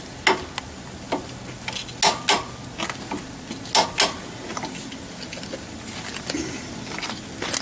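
Hammer striking a heavy-truck rear wheel hub in a few sharp metallic knocks, the loudest in two quick pairs about two and three and a half seconds in. The hub is tapped while its adjusting nut is torqued, to settle the wheel bearings as the preload is set.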